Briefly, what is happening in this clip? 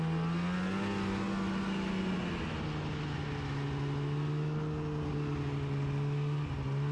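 Snowmobile engine running under throttle on a snowy trail.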